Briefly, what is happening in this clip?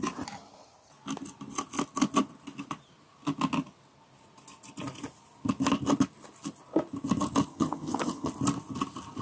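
Hamster digging and scratching through shredded paper bedding inside a cardboard tube.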